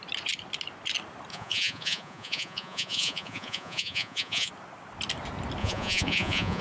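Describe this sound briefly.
Aluminium poles of a collapsible camp chair clicking and clacking against each other as the frame is pulled apart and bundled.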